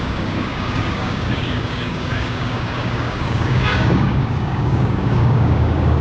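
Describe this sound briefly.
Street traffic passing close by.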